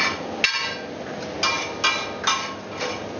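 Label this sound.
spatula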